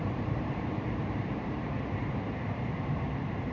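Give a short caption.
Cabin noise of a Shinkansen running at speed: a steady rumble and rush with a faint high whine. It grows gradually quieter.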